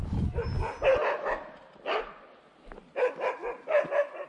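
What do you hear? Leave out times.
A dog barking.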